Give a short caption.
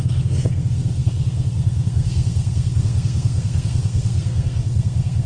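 Ship's machinery running: a loud, steady low drone with a fast, even pulse. A faint hiss from a fire hose washing down the deck sits above it.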